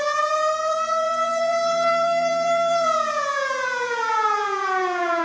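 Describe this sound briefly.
Fender-mounted mechanical siren on an antique fire truck winding up.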